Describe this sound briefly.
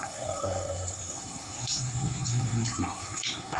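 Whole spices (bay leaves, black peppercorns, cinnamon, shahi jeera) frying in hot oil in an aluminium pot.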